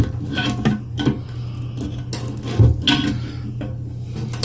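Slip-joint pliers clicking and knocking against a toilet fill valve's retaining nut under the tank as the nut is unscrewed. The clinks are irregular, the loudest a pair about three seconds in, over a steady low hum.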